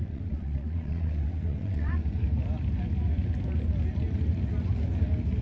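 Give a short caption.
Engines of vintage drag cars idling at the starting line, a deep, steady rumble that slowly grows louder, with people's voices faint in the background.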